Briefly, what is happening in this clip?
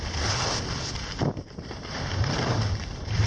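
Wind buffeting the microphone of a skier's camera, with the hiss of skis sliding over packed snow during a downhill run. The rumble swells and eases irregularly.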